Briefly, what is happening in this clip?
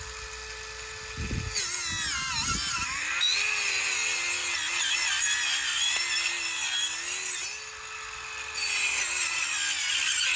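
Power saw cutting into a tree stump. The motor's tone holds a steady pitch while it runs free and sags and wavers as it bites into the wood.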